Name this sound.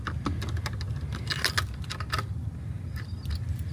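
metal jingle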